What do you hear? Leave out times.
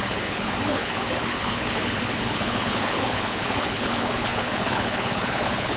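Southeastern electric multiple-unit train standing at the platform with its onboard equipment humming steadily, under a steady hiss of rain.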